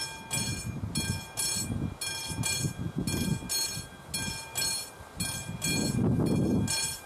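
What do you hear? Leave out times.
Classic electric level-crossing bell ringing in quick, even strokes, the warning that a train is approaching.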